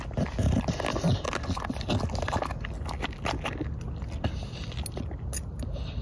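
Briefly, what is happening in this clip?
A bulldog chewing and crunching on a black chicken carcass, a run of short wet bites and crunches that goes on throughout.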